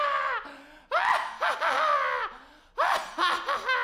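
A man's loud evil laugh in repeated bursts, each a quick run of falling 'ha's, with fresh bursts starting about a second in and about three seconds in.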